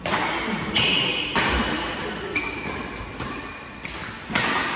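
Badminton rackets hitting a shuttlecock in a doubles rally, about six sharp hits roughly a second apart, each ringing on in the echo of a large metal-walled hall. A few brief high shoe squeaks on the court mat come between the hits.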